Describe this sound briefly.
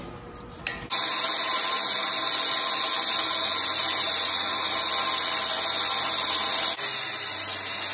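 Angle grinder with a cutoff wheel cutting through quarter-inch-wall, 6-inch steel pipe.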